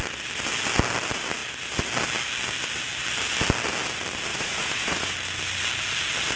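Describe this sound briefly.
Flux-core wire welding arc from a Harbor Freight Titanium Easy Flux 125, laying a forward-and-back weave bead on cleaned steel.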